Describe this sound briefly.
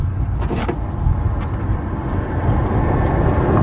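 A car battery in its felt insulation jacket being pulled up and out of the engine-bay tray.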